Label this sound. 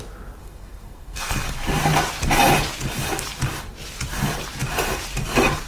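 plate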